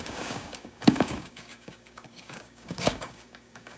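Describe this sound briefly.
Metal serrated edge of a ruler scraping and sawing at packing tape on a cardboard shipping box, with three sharp knocks against the cardboard.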